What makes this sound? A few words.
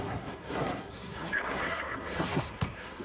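horse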